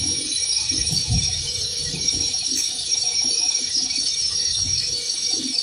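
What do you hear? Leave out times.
Electric welding arc on stainless steel pipe, burning steadily with an even hiss, with soft irregular low rumbles underneath.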